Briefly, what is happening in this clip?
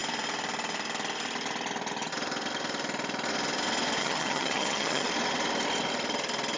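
Pneumatic jackhammer breaking up alley pavement, running loud and continuous.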